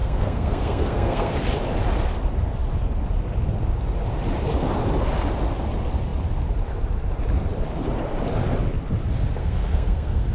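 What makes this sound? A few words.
waves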